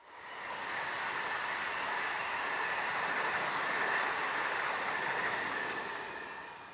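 Double-deck passenger train running past at speed: a steady rumble of wheels on rail with a high whine, fading as it draws away near the end.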